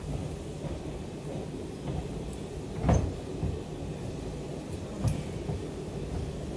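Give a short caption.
Steady rumble of an R142 subway car running on the rails, heard from inside the car, with a few sharp clanks.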